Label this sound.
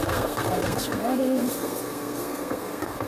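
air fryer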